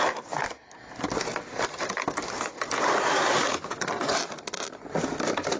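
Clear plastic packaging crinkling and rustling in the hands, with a cardboard box scraping, in irregular bursts.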